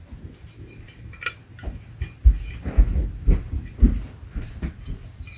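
Soldering-kit tools being handled: irregular soft knocks and thumps with a few light clicks as pliers and parts are picked up and moved about. The knocks come thickest about halfway through.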